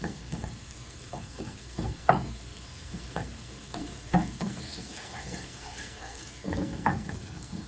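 Chopped onion, garlic and cubanela pepper frying in butter in a pot with a steady sizzle, while a wooden spoon stirs and scrapes, knocking against the pot now and then, most sharply about two seconds in.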